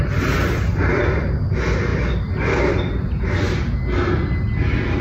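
A man breathing hard and fast, in and out about one and a half times a second, as he catches his breath after intense exercise.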